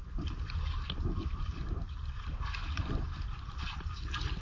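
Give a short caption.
Water sloshing and lapping against a seawall under a dock, with scattered drips and small clicks over a low rumble.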